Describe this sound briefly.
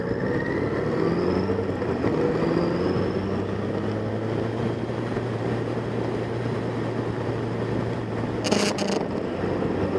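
Motorcycle engine running on the move, with road and wind noise.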